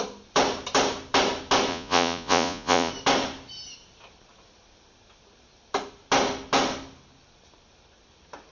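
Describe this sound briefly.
Hammer driving an oversized Torx bit into a stripped 6 mm Allen screw head on a 1973 VW bus's steel rear hatch: sharp metallic blows that ring.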